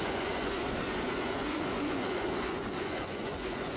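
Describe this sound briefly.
A long train's cars rolling steadily past at speed: a continuous rush of steel wheels on rail with clickety-clack.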